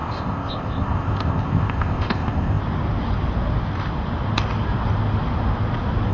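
Baseballs popping into leather gloves during a game of catch: four sharp pops a little over two seconds apart, over a steady outdoor rumble.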